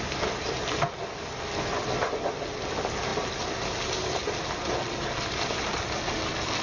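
Giant mining dump truck tipping its bed, a heavy load of rock and coal sliding and pouring off in a steady rushing rumble, with a few brief knocks of falling stones.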